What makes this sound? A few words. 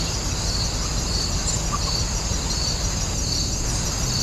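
insects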